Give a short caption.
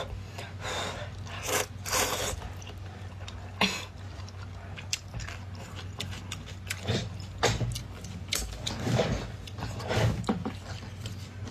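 Noodles slurped off chopsticks.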